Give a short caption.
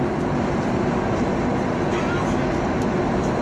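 Airliner cabin noise in flight.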